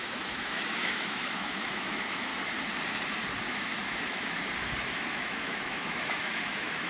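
Steady rush of river water pouring over a small weir, with the splashing of a person wading through the shallows.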